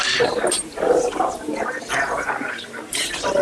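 Indistinct background talk: people in the meeting room talking quietly, too unclear to make out words.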